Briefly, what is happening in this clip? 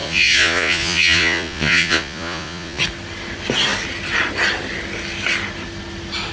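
A fork stirring thick batter in a plastic mixing bowl: irregular scrapes and squishes with a few light clicks of the fork against the bowl, over a faint steady hum.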